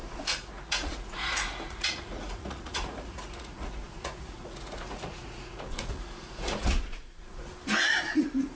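Scattered knocks, taps and footsteps of people moving about a room, with one heavy thump about six and a half seconds in and a short rustling burst just after it.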